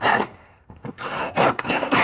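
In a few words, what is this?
hand saw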